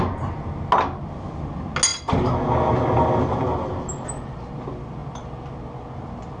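Three sharp metal clanks as the South Bend lathe's back gear is engaged, then the lathe starts and runs in back gear at low spindle speed with a steady geared hum.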